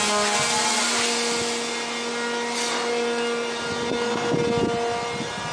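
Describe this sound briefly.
A motor-driven machine humming steadily.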